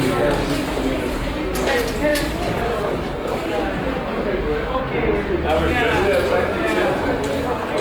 Borbeck - Mitte, Essen, Deutschland - essen, borbeck, station
Am Bahnhof Essen Borbeck. Der Klang von Schritten auf der Treppe zum Bahnsteig. Ein Zug kommt an - ein Mädchen singt, Stimmen und Schritte.
At the station Essen Borbeck. The sound of steps at the stairways to the platform. A train arrives - a girlcomes singing, steps and voices.
Projekt - Stadtklang//: Hörorte - topographic field recordings and social ambiences